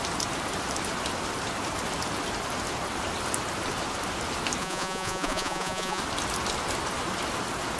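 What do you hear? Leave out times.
Steady rain falling on a window pane: an even hiss with scattered sharp ticks of single drops.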